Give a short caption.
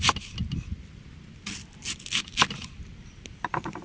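Kitchen knife slicing a red onion on a wooden cutting board: crisp cuts through the onion and taps of the blade on the board, in short runs of a few strokes each.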